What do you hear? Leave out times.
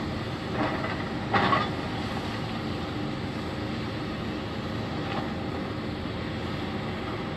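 Hitachi Zaxis 470 excavator's diesel engine running steadily while it works stone over a grizzly screen, with a few short clatters of rock.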